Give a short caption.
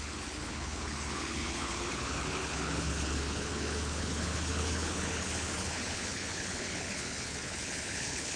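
Passing road traffic.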